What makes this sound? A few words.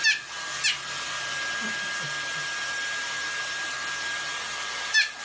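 hair dryer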